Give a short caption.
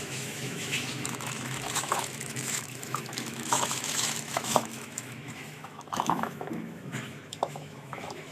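Plastic packaging crinkling and rustling as a boxed Wi-Fi router and its power adapter, in a clear plastic bag, are handled and unpacked by hand, with scattered light clicks and knocks of cardboard.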